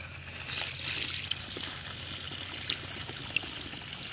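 Water from a garden hose running in a steady stream and splattering onto grass, louder for a moment about half a second in, with a few sharp ticks.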